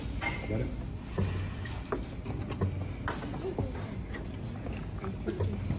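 Chess pieces set down on a board and chess clock buttons pressed in turn during a fast game: about half a dozen short sharp knocks, irregularly spaced, over a murmur of children's voices.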